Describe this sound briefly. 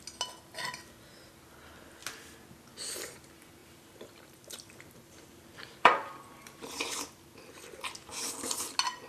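Metal chopsticks and utensils clinking and scraping against a metal pot and a glass baking dish while instant ramen noodles are eaten and served, with soft chewing between.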